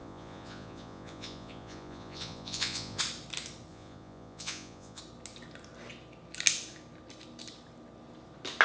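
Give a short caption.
Boiled crawfish shells being cracked and peeled apart by hand: clusters of sharp crackling snaps.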